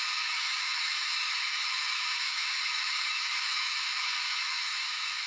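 Steam hiss from the sound decoder of a standing model ÖBB class 52 steam locomotive, played through the model's small speaker: a steady, loud hiss that begins to fade near the end.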